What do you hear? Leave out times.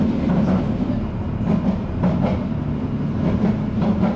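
Tram running along the track, heard on board: a steady low hum with the wheels clicking and knocking over rail joints at irregular moments throughout.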